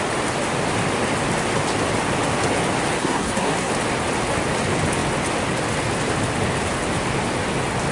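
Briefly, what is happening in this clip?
Heavy rain pouring steadily onto a paved street and parked cars, with a few sharp drop ticks now and then.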